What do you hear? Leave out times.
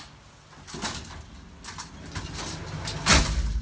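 Old elevator car with a manual collapsible lattice gate travelling in its shaft: scattered knocks and rattles over a steady low motor hum.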